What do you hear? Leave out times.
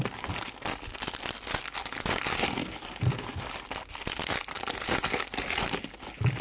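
Foil wrappers of Panini Prizm Breakaway trading-card packs crinkling and tearing as packs are handled and ripped open.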